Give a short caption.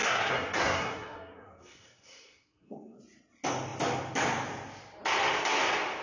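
Hammer blows on an aluminium window frame being fixed in its opening.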